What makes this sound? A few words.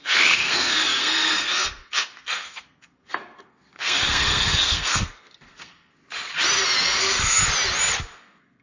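drill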